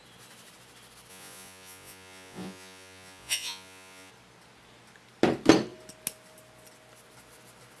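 A metal flour sieve clinking against the rim of a stainless steel mixing bowl while flour is sifted into cake batter: a few faint knocks, the loudest cluster about halfway through, leaving a thin metallic ring that fades over a couple of seconds.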